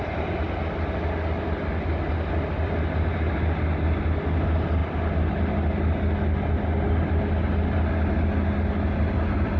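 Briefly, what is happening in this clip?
Mt. Washington Cog Railway diesel locomotive pushing its passenger coach uphill, its engine giving a steady low hum that grows louder as it climbs.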